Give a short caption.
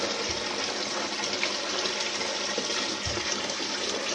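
Water from a homemade cement tabletop waterfall fountain pouring in thin streams off the spillway and splashing steadily into the pool basin below.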